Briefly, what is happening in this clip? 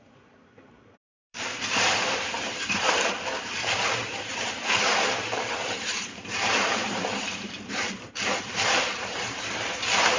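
Hands tossing and mixing dry chivda (beaten rice flakes, fried corn flakes and peanuts) in a steel bowl. The crisp rustling and crunching carries small clicks and clinks against the steel.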